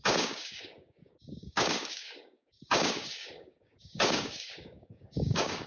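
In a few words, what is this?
rifle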